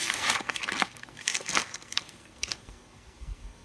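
Paper sandwich wrapper crinkling as it is unwrapped and handled, loudest in the first second and again briefly past the middle, then only a few small ticks of handling.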